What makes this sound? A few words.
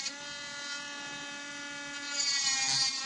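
rotary engraver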